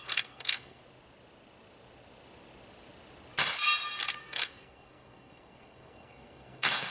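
Henry H001 lever-action .22 rifle firing CCI CB .22 Short rounds three times, about four seconds apart: each shot is a short, light crack. The first two are followed by a brief metallic ring as the bullet hits a hanging steel target, and each shot is followed within a second by two sharp clicks as the lever is worked to eject and chamber.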